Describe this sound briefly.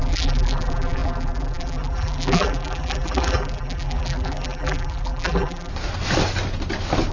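Cardboard shipping boxes and paper being handled.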